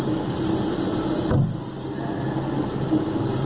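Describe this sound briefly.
A steel pot of liquid boiling hard on a gas burner, a steady noise.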